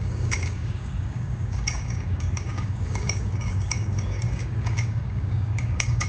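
Light, irregular clicks and ticks as a rubber O-ring is stretched and worked onto a metal cartridge oil filter housing by oily fingers, over a steady low hum.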